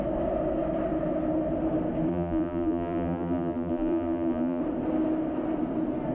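Shanghai Metro 07A02-type electric train running between stations, heard from inside the carriage: a loud, steady running noise with a steady hum in it.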